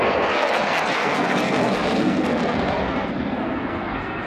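Dassault Rafale C's twin M88 turbofans roaring on afterburner during a display manoeuvre, with a crackle in the first couple of seconds. The roar eases slightly near the end as the jet moves away.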